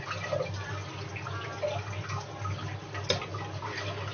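Thick chana dal simmering in a pan, with faint scattered bubbling pops over a low steady hum and one sharper click about three seconds in.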